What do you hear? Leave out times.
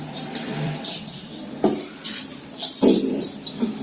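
Steel bowl clinking and scraping against a steel pressure cooker as washed rice is tipped into it, in short irregular bursts.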